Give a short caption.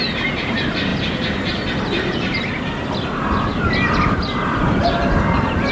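Steady outdoor background noise with a dense, clattering texture, and a few faint bird chirps now and then.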